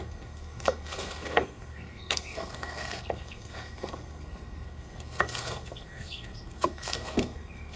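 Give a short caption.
Chef's knife slicing a light green pepper into strips on a wooden cutting board: irregular sharp knocks of the blade against the board, in quick runs with short pauses.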